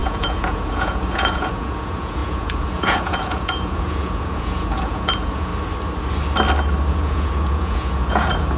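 A handful of light, scattered glass or ceramic clinks as pecan halves are picked up and set into liquid gelatin in a ceramic ring mold, over a steady hum.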